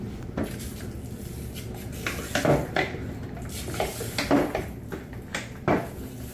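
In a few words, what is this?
clinking objects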